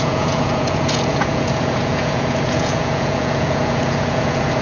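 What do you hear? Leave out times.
A work truck's engine running steadily.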